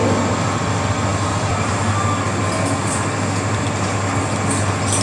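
Steady room hum with a constant low drone underneath; no distinct event stands out.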